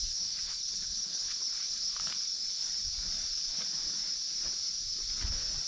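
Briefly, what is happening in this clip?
Steady high-pitched chorus of insects, unbroken and even, with scattered light knocks and rustles of handling.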